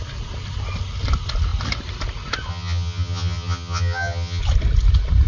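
Water from a garden hose splashing and trickling into a shallow concrete basin, with scattered small ticks and splashes over a low, unsteady rumble.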